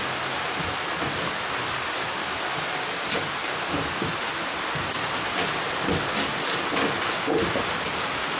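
Light knocks, clicks and scrapes of a plastic exhaust fan being pushed by hand into its hanging metal frame, coming thickest about halfway through, over a steady hiss.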